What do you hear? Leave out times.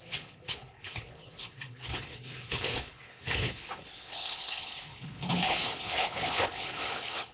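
Shovel scraping through a pile of sand and cement in quick repeated strokes as the tile-bed mortar is mixed.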